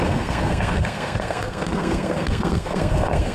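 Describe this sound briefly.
Mountain bike rolling over bumpy grass: a steady rumble of tyres and wind on the microphone.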